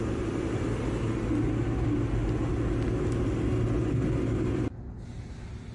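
A steady low machine hum with hiss underneath, which cuts off abruptly about four and a half seconds in and leaves a quieter, even background noise.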